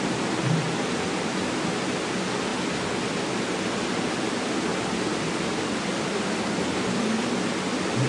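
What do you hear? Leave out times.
Steady, even hiss: the background noise of the voice-over microphone, with no other distinct sound.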